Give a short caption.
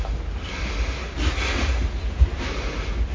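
A man's faint, heavy breathing under effort while he holds a side plank.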